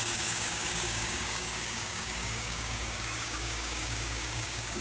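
Steady rushing hiss with a low hum inside a moving aerial tram gondola, slowly getting a little quieter.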